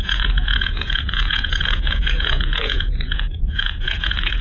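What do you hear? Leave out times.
Steady engine and road rumble of a moving car, picked up inside the cabin by a dashcam's microphone, with a constant high hiss over it.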